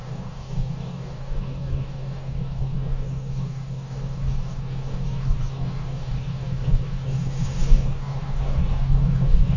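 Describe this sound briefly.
DRS Class 68 diesel locomotive, with its Caterpillar V16 engine, working hard as it climbs toward the listener hauling a railhead treatment train. Its low steady engine drone grows louder as it approaches.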